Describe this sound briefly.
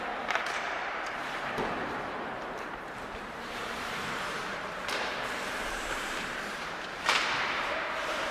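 Ice hockey play: a steady scrape of skates on the ice, broken by about five sharp knocks of stick and puck.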